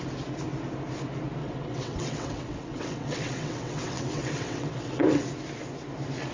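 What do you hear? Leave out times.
Dough being kneaded and pressed by gloved hands in a plastic bowl: soft handling noises over a steady low hum.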